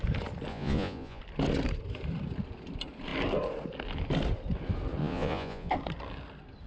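Mountain bike rolling over rough ground: irregular knocks and crunches from the tyres and frame over a low rumble.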